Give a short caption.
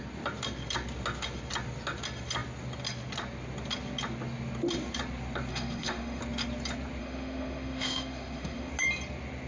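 Steel tools and parts clinking and tapping against each other while a truck differential drive pinion and its tapered roller bearing are handled on a press, with a few sharper metal knocks, over a steady low hum.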